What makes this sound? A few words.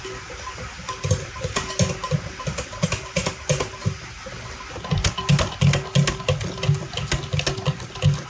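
mixing bowl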